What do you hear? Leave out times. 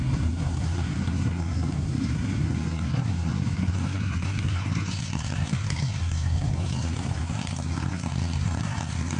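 Lifted mud truck's engine running loud as it drives through the mud pit.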